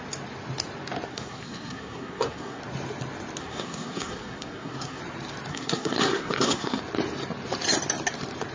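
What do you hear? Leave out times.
Light metallic clicks and clinks from handling a steel watch, its screw-down case back and a case-opener wrench as the back is unscrewed and lifted off.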